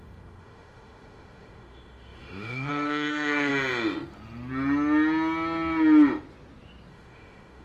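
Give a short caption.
Cattle mooing.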